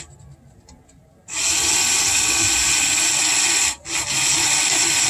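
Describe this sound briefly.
A few faint clicks as the power wires are handled.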